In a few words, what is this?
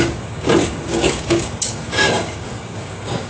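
pot and utensil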